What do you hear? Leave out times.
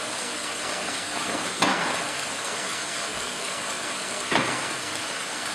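Steady mechanical running noise of a Mebor 1200 Super Split horizontal band sawmill line.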